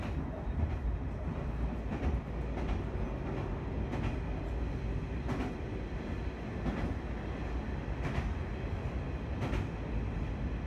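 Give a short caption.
Diesel railcar running along the line, heard from inside the car: a steady low rumble of the running train with the wheels clicking sharply over rail joints at uneven intervals.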